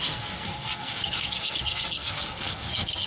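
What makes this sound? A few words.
bird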